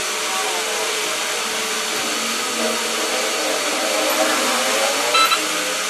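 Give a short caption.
3D printer running.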